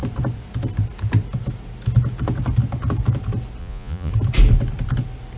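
Typing on a computer keyboard: a quick, uneven run of key clicks, with one heavier key press near the end, stopping about five seconds in.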